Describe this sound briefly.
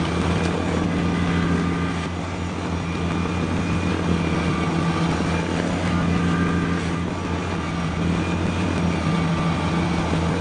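Kubota BX compact tractor's three-cylinder diesel engine running steadily under load while driving a front-mounted snowblower that is throwing snow, with slight dips in level now and then.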